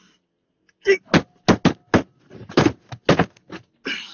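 A quick run of about nine loud thumps and knocks inside a car, as something is struck hard close to the phone, starting about a second in. A harsh breathy noise follows near the end.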